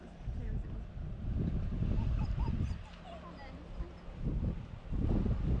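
Wind buffeting the microphone, with a dog giving a few short high cries about two seconds in and faint distant voices.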